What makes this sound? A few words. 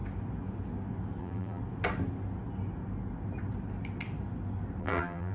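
camera accessory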